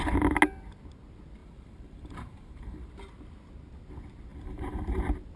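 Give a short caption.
Scattered knocks and clunks aboard a small fishing boat.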